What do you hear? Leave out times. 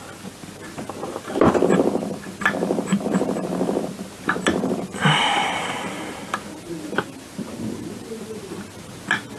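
Scattered sharp metallic clicks and knocks of parts being handled and fitted on the bare aluminium crankcase and gear shafts of a Minarelli AM6 engine.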